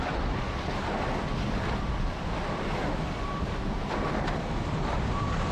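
Steady rushing noise of wind on the microphone, with a few faint ticks in the second half.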